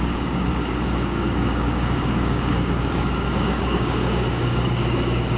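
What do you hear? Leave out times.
Pakistan Railways diesel-electric locomotive's engine idling steadily.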